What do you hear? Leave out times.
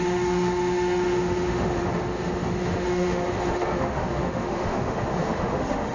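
Ferry's engines and machinery running.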